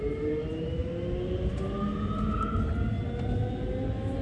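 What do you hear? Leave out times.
Lille VAL rubber-tyred automated metro train pulling away from a station.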